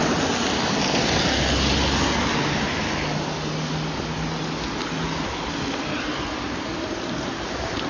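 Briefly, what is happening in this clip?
Electric bicycle rolling over wet paving slabs and tarmac: tyre and road noise under a steady low hum.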